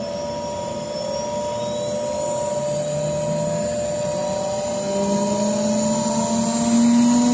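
Eppendorf 5424 R refrigerated microcentrifuge spinning up toward 15,000 rpm. Its motor whine rises in pitch and grows steadily louder, levelling off near the end as the rotor nears full speed.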